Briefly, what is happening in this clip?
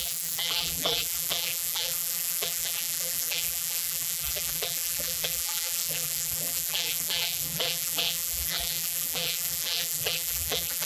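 A metal spatula scrapes and taps against an iron wok while sliced garlic and shallots sizzle in oil.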